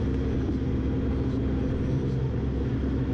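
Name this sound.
motorcycle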